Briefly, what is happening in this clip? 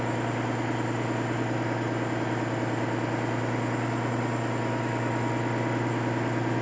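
A vehicle's engine running steadily in first gear while it creeps along, heard from inside the cab.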